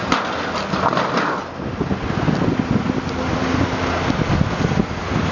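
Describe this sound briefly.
Hydraulic excavator with a demolition sorting grapple tearing corrugated sheet-metal cladding off a building: the engine hums steadily under scraping and clattering metal.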